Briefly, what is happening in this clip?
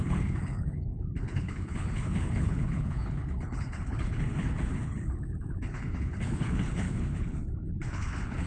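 Container wagons of an intermodal freight train rolling past on the rails, a steady low rumble with wheel and rail noise.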